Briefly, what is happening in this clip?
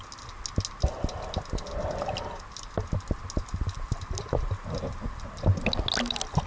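Sea water sloshing and slapping against a waterproof camera at the surface as it dips under and back out of the waves, with constant crackles and a few louder splashes.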